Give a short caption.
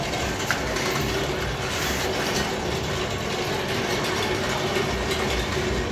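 Homemade belt-and-pulley kayak pedal drive running on a test stand, its propeller spinning in the air.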